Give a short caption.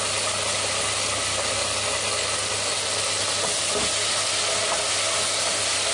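Onions and green chillies sizzling steadily in hot oil in a large aluminium pot, over a steady low hum.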